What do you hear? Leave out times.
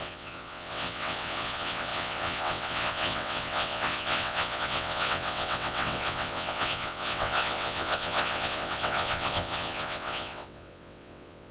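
Wire balloon whisk beating butter and sugar in a glass mixing bowl, the wires clicking and scraping rapidly against the glass while the butter and sugar are creamed together.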